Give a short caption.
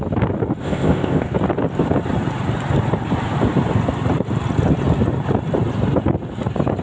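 Wind rushing over the microphone of a moving motorcycle, with engine and road noise underneath, steady throughout.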